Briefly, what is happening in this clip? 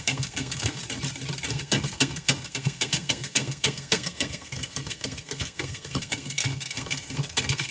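Wire whisk beating liquid in a stainless steel bowl: a fast, steady run of light clicks and scraping as the wires rattle against the metal and swish through the liquid. It is stirring powdered gelatin into sweetened hojicha tea to dissolve it.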